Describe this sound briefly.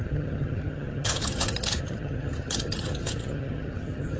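Clear plastic false nail tips clicking and rattling against one another in a plastic storage case as fingers pick a tip out, in two short bursts of crisp clicks, with a few dull handling knocks.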